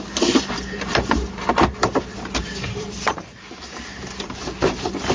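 Negative battery cable terminal being worked onto a car battery post: scattered metal clicks and knocks, the sharpest about three seconds in.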